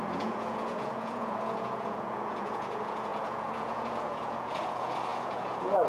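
Steady vehicle engine hum.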